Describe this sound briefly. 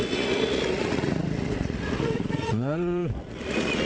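Motorcycle engine running, with wind and road noise, heard from the rider's seat as the bike rides slowly through traffic.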